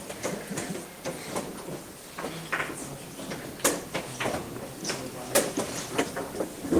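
Scattered light clicks and knocks of wooden chess pieces and clock buttons, with a piece set down on the board about five and a half seconds in.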